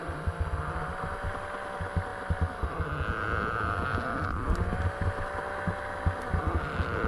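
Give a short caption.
Motorized toy baby doll moving: its small motor whines, rising and falling in pitch.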